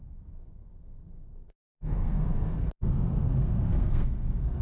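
Road noise inside a moving car on a highway: a steady low rumble of tyres and engine. It is quieter for about the first two seconds, then cuts out briefly and comes back much louder with more hiss.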